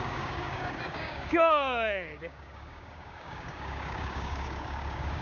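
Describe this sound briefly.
Heavy diesel dump truck passing close by, its engine rumbling under load as it goes.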